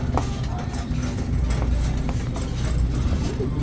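Shopping cart rolling over a store floor: a steady low rumble from the wheels with a few scattered clicks and rattles.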